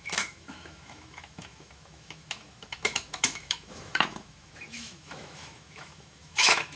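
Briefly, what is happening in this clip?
Scattered metal clinks and knocks as the cylinder of a Honda Vario 125 engine is worked loose with hand tools and pulled off its studs.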